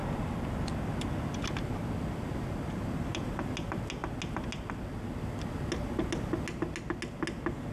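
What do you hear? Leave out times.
Buttons on a GE refrigerator's dispenser control panel being pressed, each press a sharp click.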